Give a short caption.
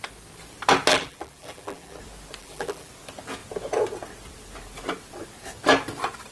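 White plastic parts of a Wool Jeanie magnetic yarn holder clicking and knocking as they are handled and fitted together, a metal rod being pushed into a plastic sleeve among them.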